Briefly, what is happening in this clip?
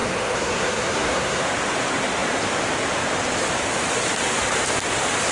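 River water rushing over rocks through shallow rapids, a steady rushing noise.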